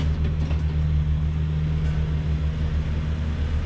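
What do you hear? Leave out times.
Diesel engines of heavy construction equipment (a wheel loader and dump trucks) running steadily: a low, even drone with scattered knocks and clanks.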